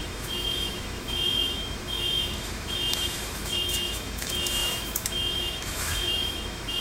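A car alarm beeping in a steady repeating pattern, roughly one beep every three-quarters of a second, faint in the room.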